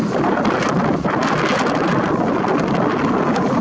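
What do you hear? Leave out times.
Heavy wind buffeting the microphone, a loud steady rushing noise, over the sound of loaded ballast hopper wagons rolling slowly past on the track.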